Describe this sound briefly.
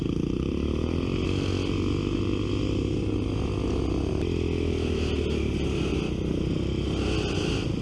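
Off-road motorcycle engine running hard and revving.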